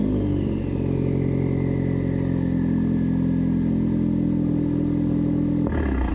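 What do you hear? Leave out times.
Ford Focus ST's 2.0 L EcoBoost turbo four-cylinder running through a straight-pipe exhaust with a catless downpipe.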